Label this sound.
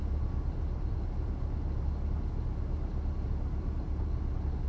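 bus engine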